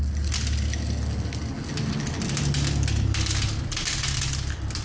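Coarse rock salt going into a glass quart jar packed with shrimp: a dense run of gritty clicks and crackles as the grains hit glass and settle, over a steady low hum.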